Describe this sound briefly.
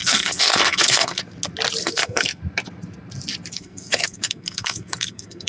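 Foil trading-card pack wrappers being torn open and crinkled in hand.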